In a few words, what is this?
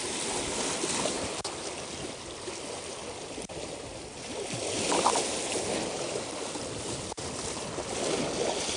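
waves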